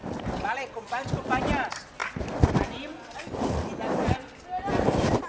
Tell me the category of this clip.
Soundscapes > Urban